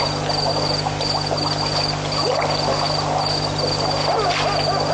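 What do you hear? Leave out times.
Night ambience at a waterhole: a steady high insect drone over a low steady hum.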